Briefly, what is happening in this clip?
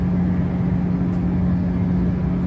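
A steady low hum like a running engine or machine, with a thin, steady high-pitched whine over it and a few faint clicks.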